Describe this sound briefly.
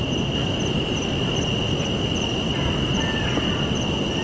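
Night insects: a continuous, steady high-pitched cricket trill.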